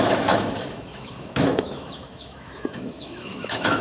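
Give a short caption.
Sirazi (Lahore) pigeons cooing in a wire-mesh cage, among scattered sharp knocks and rattles.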